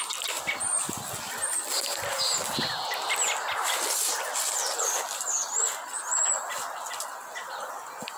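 Arabian horse grazing: grass tearing and chewing in irregular crisp snaps, with birds chirping in the background.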